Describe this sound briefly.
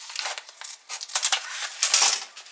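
Scissors snipping through a foil-lined kraft-paper coffee bag.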